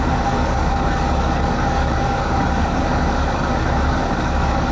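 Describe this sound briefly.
Sewage suction truck running steadily while a thick jet of water gushes from its rear tank outlet and splashes onto wet pavement as the tank is emptied. The engine hum and the rush of water stay even, with no change.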